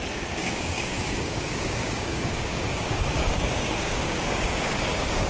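Steady wash of wind and surf from the sea below, with wind rumbling on the microphone, more strongly from about three seconds in.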